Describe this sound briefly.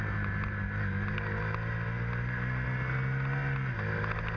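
KTM 125 Duke's single-cylinder four-stroke engine running under way, heard from on the bike.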